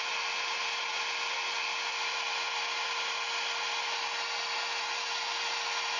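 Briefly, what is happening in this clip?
A computer power supply running: a steady whirring hiss with a constant mid-pitched whine underneath, unchanging throughout.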